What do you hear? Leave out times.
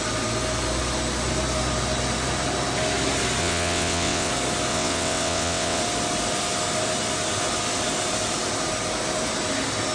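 Semi-automatic HPL sheet cutting line running: a steady machine noise with a constant whine.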